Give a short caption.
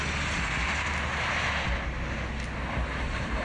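Embraer ERJ-190 airliner's GE CF34 turbofan engines passing close on the landing approach to touchdown.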